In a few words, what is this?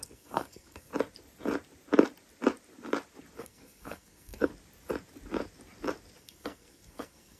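chalk chewing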